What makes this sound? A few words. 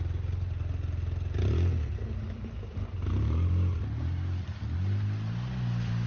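truck engine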